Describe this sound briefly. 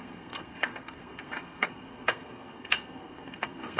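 A dozen or so sharp, irregularly spaced plastic clicks and taps as hands fit the side-door hinge of a Canon imageRUNNER 2420 photocopier back into place, over a faint steady hum.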